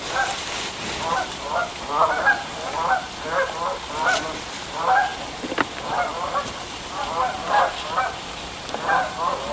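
A flock of Canada geese honking, with many calls following one another every half second or so and often overlapping.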